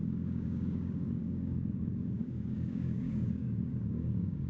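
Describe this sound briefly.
2017 Honda CBR1000RR's inline-four engine idling steadily through an aftermarket M4 exhaust.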